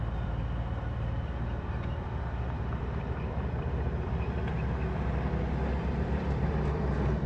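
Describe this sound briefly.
Diesel engines of a mini bulldozer and dump trucks running steadily at earthmoving work.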